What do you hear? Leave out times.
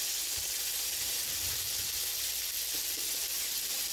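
Marinated chicken wings sizzling steadily on the hot plate of an electric non-stick smokeless indoor grill.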